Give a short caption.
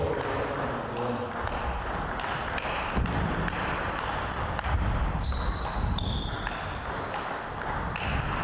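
Table tennis rally: the ball clicking rapidly back and forth off the paddles and the table, stroke after stroke.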